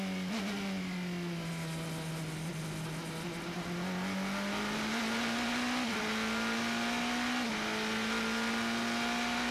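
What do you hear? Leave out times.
Glickenhaus 007 LMH's twin-turbo V8 heard from inside the cockpit at racing speed.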